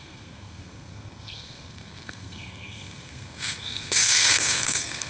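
A few faint, short bird chirps, then from about three and a half seconds in, loud rustling and crunching of dry leaf litter and ground plants as someone moves through the undergrowth.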